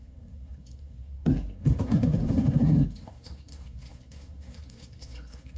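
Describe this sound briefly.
Tamarind juice dripping and trickling through a mesh strainer into a glass bowl as the pulp is stirred and pressed, with many small clicks and taps.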